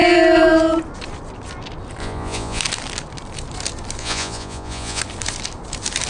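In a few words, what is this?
paper money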